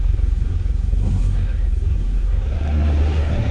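Motorcycle engine running steadily at road speed with wind noise. The engine note changes about two and a half seconds in.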